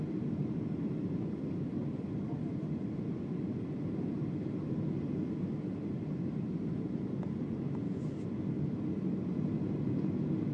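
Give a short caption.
Inside the cabin of a Boeing 777-200 landing: a steady rumble of airflow and engine noise.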